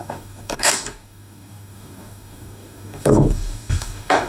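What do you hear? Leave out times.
Wood screws being driven by hand through plywood with a screwdriver.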